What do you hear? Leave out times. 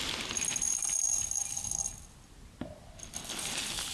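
Intermittent hand and power tool work on metal cabinet parts: short runs of a small power tool with a high whine, a longer stretch of steady rasping noise, and scattered sharp clicks and clinks of metal.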